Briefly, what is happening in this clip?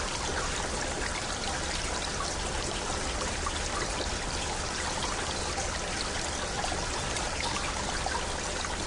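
Field recording of a little stream.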